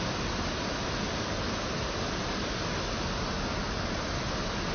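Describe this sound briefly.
Water pouring over a low dam spillway and running past the rocks below it: a steady, loud rush that does not change.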